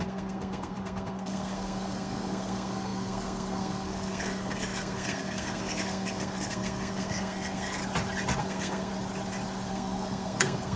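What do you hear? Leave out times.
A steady low mechanical hum.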